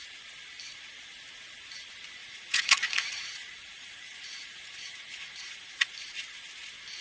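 Felt-tip alcohol marker (Promarker) faintly scratching and squeaking over paper as letters are coloured in, broken by a quick cluster of sharp clicks about two and a half seconds in and one more click about five and a half seconds in.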